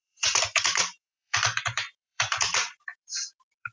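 Computer keyboard typing: three quick bursts of rapid keystrokes, then a few single key presses near the end.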